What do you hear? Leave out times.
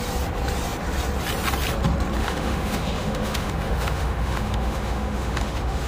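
Wheel brush scrubbing a wet alloy car wheel: soft rubbing with scattered light clicks and knocks as the brush catches the rim and spokes, over a low steady hum.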